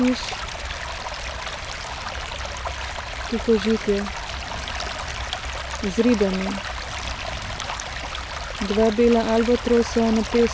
fragment from a reading session, poem Tihožitje (Still life) by Danilo Kiš
Malečnik, Slovenia